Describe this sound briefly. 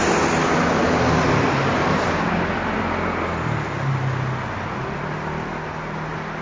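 A motor vehicle passing close by on a city street.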